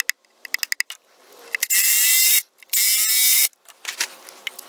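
Cordless drill: quick runs of ratcheting clicks from the chuck, then the drill run hard in two short bursts of under a second each, and more scattered clicks after. The drill bits are ones the carpenter thinks are getting worn.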